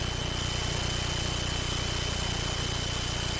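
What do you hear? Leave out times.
Loud steady hiss of static with a thin, steady high whine, unchanging throughout.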